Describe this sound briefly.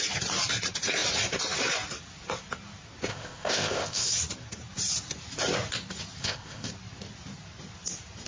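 Close handling of plastic and foil cosmetic sample sachets being sorted and packed into a fabric toiletry pouch: packets crinkling in short stretches, with irregular sharp taps and clicks as items are set down and pushed in.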